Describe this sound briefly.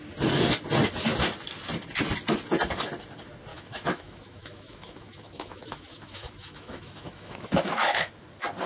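Cardboard pieces and hand tools handled on a wooden workbench: scattered rustles, taps and clicks, a few of them louder.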